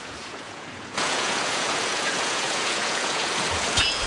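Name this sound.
rain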